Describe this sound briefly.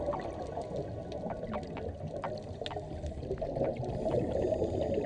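Muffled underwater wash and gurgle of scuba divers' exhaled regulator bubbles, picked up through an action camera's housing, with scattered faint sharp clicks.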